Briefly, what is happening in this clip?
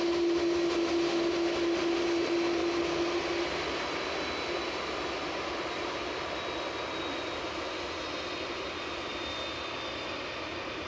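An Airbus A330-300 airliner's turbofan engines running as it rolls out on the runway after landing.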